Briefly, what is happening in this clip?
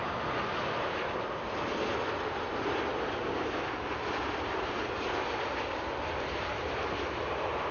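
Jet engines of a Qatar Airways Boeing 787 on final approach to land.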